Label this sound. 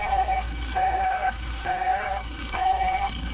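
reversing alarm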